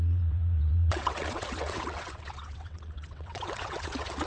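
Water splashing and sloshing as a plastic container is swished hard back and forth in shallow water, starting suddenly about a second in after a low steady rumble.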